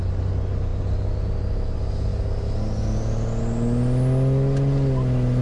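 2005 Dodge Ram's 5.9 Cummins turbo-diesel inline-six accelerating hard, heard from inside the cab. The engine note climbs through the second half, with a slight dip about four and a half seconds in, while a high turbo whistle rises steadily and then holds.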